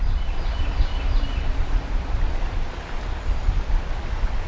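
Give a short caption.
Steady rushing of river water, with heavy low rumble underneath.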